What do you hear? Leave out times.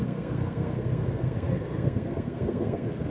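Steady hum of a car's engine with tyre and road noise while driving slowly along a wet street.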